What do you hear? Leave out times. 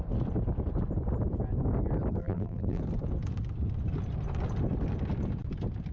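Wind buffeting the microphone of a camera riding in a moving golf cart: a loud, steady rumbling rush, with the cart's running noise underneath.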